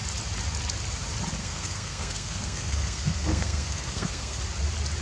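Steady outdoor background hiss with a few faint ticks and taps scattered through it.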